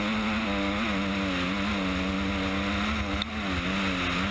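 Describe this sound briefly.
Honda CRF250R's single-cylinder four-stroke engine running hard off-road, its note rising and falling with the throttle.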